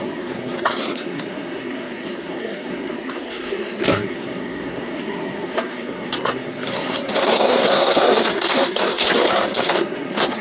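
A steady electrical hum with a faint high tone, broken by a single sharp click about four seconds in. Near the end come about three seconds of louder crinkling rustle and small clattering as objects are handled.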